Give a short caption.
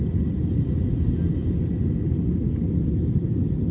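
Jet airliner cabin noise: the steady, even rumble of the engines and airflow heard from inside the passenger cabin.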